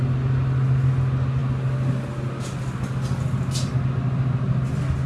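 Elevator car in motion, giving a steady low hum. A brief high beep sounds right at the start, and a few faint clicks come in the second half.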